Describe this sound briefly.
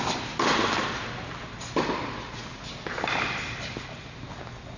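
Tennis ball being struck by rackets and bouncing on a hard court in a large indoor hall.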